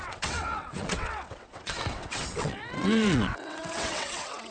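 Battle sounds from a TV fantasy drama's fight scene: fighters grunting and crying out amid the knocks and thuds of blows, with one loud cry about three seconds in.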